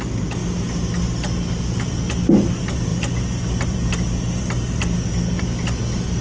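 Antique German Black Forest eight-day cuckoo clock ticking steadily, about two ticks a second, after its cuckoo has finished calling the hour. A single dull thump sounds about two seconds in.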